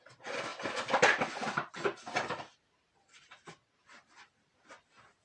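Fishing tackle being handled: a rustling, rattling clatter for about two seconds as floats are pulled out, then a few light clicks.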